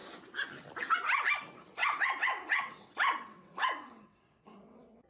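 Dog barking in a rapid run of about ten short barks over some three seconds, then stopping.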